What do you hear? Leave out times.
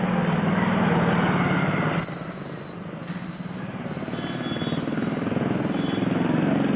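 Passing road traffic.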